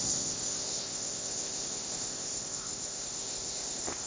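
Steady, high-pitched drone of a summer cicada chorus, holding at one level without a break.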